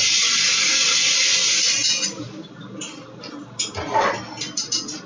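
Water running from a tap in a steady hiss for about two seconds, then shut off, followed by a few light clicks and knocks.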